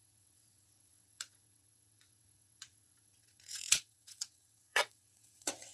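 A long-nosed butane lighter lighting the burner wick of a model flame-gulper engine: a short gas hiss and a sharp click about four seconds in, followed by several more sharp clicks and knocks of handling.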